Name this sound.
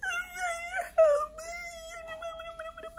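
woman's voice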